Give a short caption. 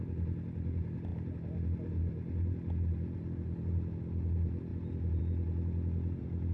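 BMW adventure motorcycle engine idling steadily while stopped.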